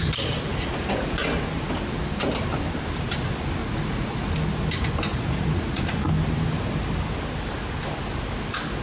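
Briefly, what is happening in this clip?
Small clicks and scrapes of an insulated screwdriver tightening the terminal screws of a two-way light switch.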